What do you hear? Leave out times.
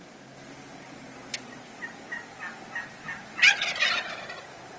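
Turkeys calling: a run of short, evenly spaced calls.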